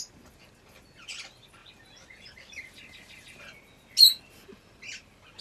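Barred parakeet (lineolated parakeet) giving soft scattered chirps, with one short, sharp, high call about four seconds in.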